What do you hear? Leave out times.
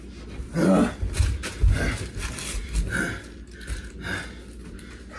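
Grunts and heavy breathing from two men grappling, with a few dull thumps of bodies hitting the floor and furniture.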